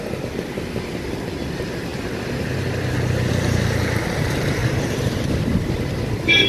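Electric locomotive-hauled express train approaching, a steady low rumble that grows a little louder, with a low hum in the middle and wind on the microphone. A short high-pitched tone sounds near the end.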